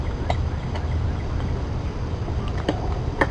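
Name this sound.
machete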